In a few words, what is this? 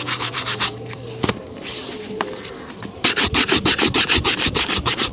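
shoe brush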